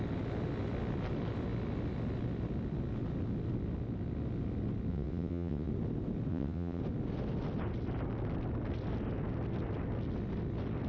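Small mini-bike engines running during a ride, with heavy wind rumble on the microphone.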